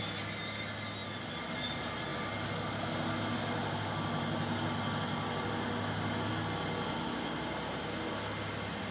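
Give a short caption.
Diesel locomotive passing slowly with its engine running.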